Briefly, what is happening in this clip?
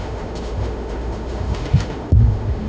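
Kitchen utensils on stainless steel pots.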